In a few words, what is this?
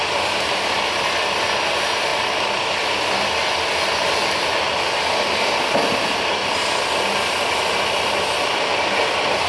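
metal saw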